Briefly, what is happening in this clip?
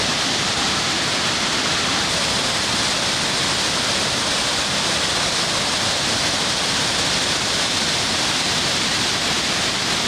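Steady, even rush of floodwater pouring through the crest gates of Bhadra Dam and crashing onto the spillway, as the reservoir releases water through four open gates.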